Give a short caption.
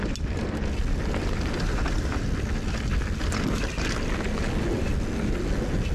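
Mountain bike descending a rocky dirt trail: tyres crunching over gravel and loose rock, with scattered knocks and rattles from the bike, under steady wind rumble on the microphone.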